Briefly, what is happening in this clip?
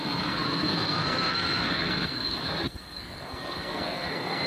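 Jet aircraft engines whining: a high steady turbine whine over a rushing noise.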